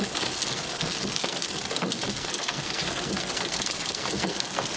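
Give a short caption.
Steady rain hitting a car's roof and windshield, a dense run of drop impacts at an even level.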